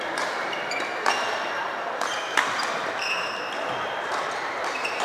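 Badminton rackets striking a shuttlecock: two sharp hits about a second and a half apart. Short high squeaks of court shoes on the floor, over a murmur of voices in the hall.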